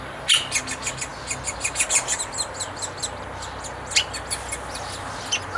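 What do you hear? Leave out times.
Middle spotted woodpecker nestling calling from its tree-hole nest.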